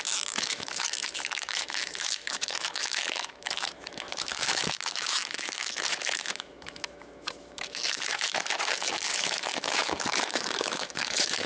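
Foil trading-card pack wrappers crinkling and being torn open by hand, in quick crackly bursts with a quieter pause a little past halfway.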